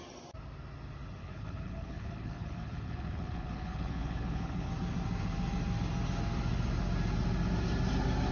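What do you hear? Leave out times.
Passenger coaches rolling past, their wheels clacking over rail joints.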